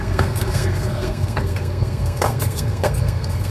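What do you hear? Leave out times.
Metal baking trays knocking and clinking as they are lifted out of an oven and slid back in with metal tongs, several sharp separate knocks. Under them runs a steady low mechanical hum.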